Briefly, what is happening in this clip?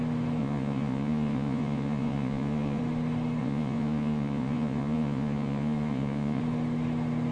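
Microwave oven running: a steady, unchanging hum.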